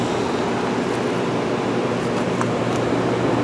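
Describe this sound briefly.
Pool heat pump running steadily: an even fan rush over a low electric hum.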